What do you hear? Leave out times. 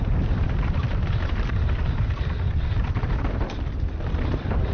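Wind buffeting the microphone with a constant low rumble, over the rattle and clatter of a mountain bike ridden fast down a rough, rocky trail.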